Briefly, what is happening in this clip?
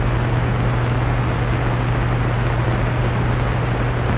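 Steady hiss and low hum of an old film soundtrack.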